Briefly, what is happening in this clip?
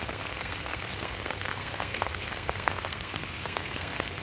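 Steady rain falling, a constant hiss with many small drop ticks, over a low hum.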